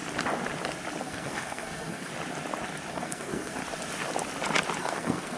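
Flour-dredged trout fillets sizzling and bubbling in hot deep-frying oil as they are dropped in, with a steady fizz and scattered sharp spits and pops.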